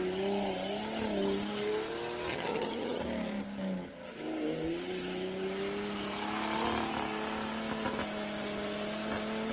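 Engine of an old Jeep-style off-roader held at high revs as it churns through deep mud, with mud and water splashing. The revs dip briefly about halfway through, climb back and hold steady to the end.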